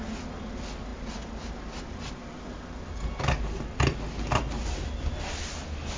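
Dressmaking scissors cutting through fabric, a few irregular snips, the clearest about three seconds in.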